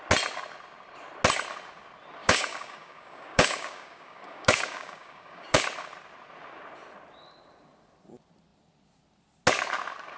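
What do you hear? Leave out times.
Ruger PC Carbine, a 9mm carbine, fired in a steady string.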